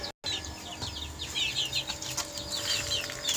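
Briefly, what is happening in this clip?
Young chickens peeping.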